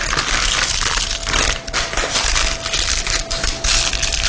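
Plastic instant-ramen packet crinkling and tearing as it is opened and the dry noodle block is pulled out, an irregular run of rustles and crackles.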